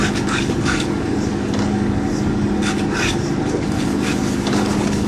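Fly line being stripped in by hand over a boat's gunwale: a run of short, faint rubbing strokes at an uneven pace, over a steady low hum.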